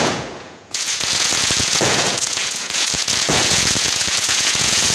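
Firework bursting into crackling sparks. A loud bang fades over the first second, then a dense, continuous crackle of many small pops starts about a second in and keeps going.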